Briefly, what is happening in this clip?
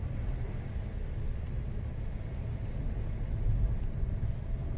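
Car driving on a rain-soaked highway, heard from inside the cabin: a steady low rumble of tyres and engine with a hiss from the wet road.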